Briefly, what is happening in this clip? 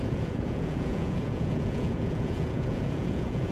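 Steady road and tyre noise with engine hum, heard from inside a car cabin cruising on a motorway.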